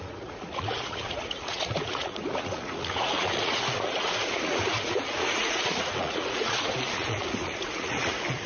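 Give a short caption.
Sea water rushing and splashing around a moving boat, over a steady low engine hum.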